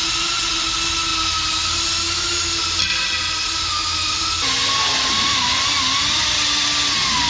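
Air-powered die grinder whining steadily as it takes the burrs off a bellhousing. About four and a half seconds in its pitch drops and wavers as it bears on the metal.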